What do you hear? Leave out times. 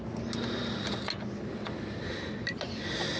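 Hand tools and small metal parts clicking and clinking irregularly while a carburetor is being unbolted from an engine.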